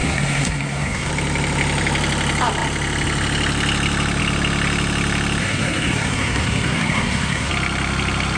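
Small diesel engine of a Kubota 1600 compact tractor running steadily at low revs, then cutting out about eight seconds in.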